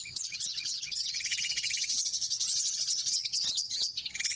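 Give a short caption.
Bird-lure recording of many small songbirds calling at once: dense, high-pitched chirping and twittering that runs on without a break, with a lower repeated call coming in and out in runs.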